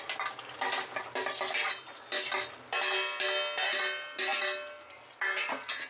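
Steel ladle clattering against a steel plate and a wok as soya chaap pieces are scooped into thick masala and stirred. There are repeated scrapes and knocks, with metal ringing from a run of clinks about two and a half seconds in.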